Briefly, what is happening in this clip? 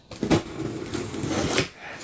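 Knife blade slitting the packing tape along a cardboard box's seam: a few light clicks and scrapes.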